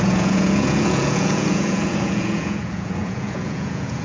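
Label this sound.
motor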